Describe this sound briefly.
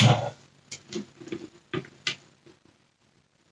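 Sharp, irregular clicks and knocks of screws and a hand screwdriver working against the plastic housing of a Dyson Cinetic Big Ball vacuum cleaner as screws are fitted.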